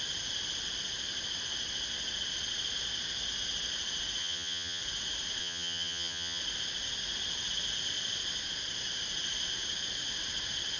紹雅產業道路, Xinxing, Daren Township - Dangerous mountain road
Dangerous mountain road, Bird call, The sound of cicadas
Zoom H2n MS+XY
Taitung County, Taiwan, 13 April 2018